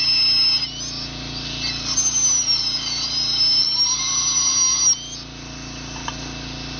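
High-speed straight-shaft dental drill (about 400,000 RPM) with a carbide bur engraving stainless steel, a high-pitched whine. Its pitch sags and recovers several times as the bur bites into the metal and eases off.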